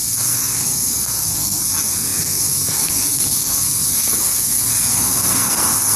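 Steady high-pitched hiss over a faint low hum, with a few faint ticks: workshop background noise.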